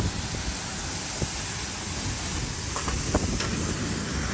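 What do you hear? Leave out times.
Storm wind gusting with heavy wind-driven rain, the gusts buffeting the microphone with a low rumble under a steady hiss, and a few short knocks.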